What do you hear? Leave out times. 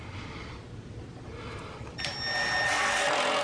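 Cordless impact driver sinking a screw into a 2x6 pine board.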